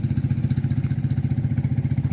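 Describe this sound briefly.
A small engine running steadily at one speed, with a rapid, even beat and a low hum that does not change.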